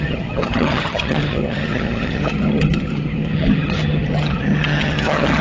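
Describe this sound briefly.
Fishing boat on the water: wind and water hiss with scattered clicks and knocks of gear being handled.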